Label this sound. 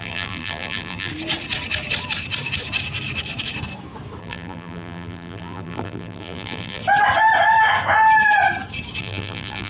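wire brush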